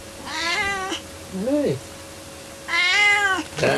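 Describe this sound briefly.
Domestic cat meowing over and over.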